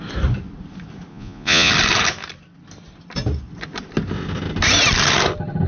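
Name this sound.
impact wrench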